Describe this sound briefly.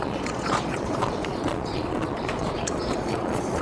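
Close-miked chewing and crunching of crisp raw vegetables such as carrot and cucumber, with many sharp crunch clicks and wet mouth sounds.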